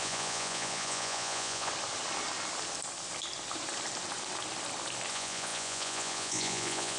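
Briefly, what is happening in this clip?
Rice flour vadas deep-frying in hot oil in a steel kadai: a steady sizzle with a scattering of sharp clicks.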